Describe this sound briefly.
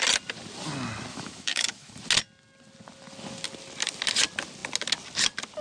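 Dry wheat stubble and blind grass rustling, with several sharp clicks and knocks, as a hunter shifts in a field blind and handles his shotgun.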